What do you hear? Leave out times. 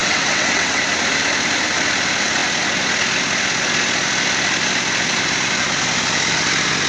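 Corn-cracking machine (PJ350) running, driven by a small stationary engine: a steady machine hum.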